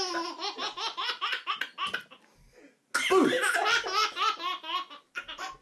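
A man laughing heartily in quick, rhythmic bursts that die away, then, after a brief pause about two-thirds of the way in, a sudden burst of a baby's belly laughter.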